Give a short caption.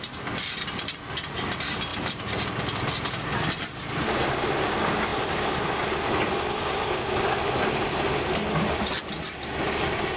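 Caterpillar 320D2 hydraulic excavator working: its diesel engine runs steadily under the hydraulic load, broken by several brief drops in level.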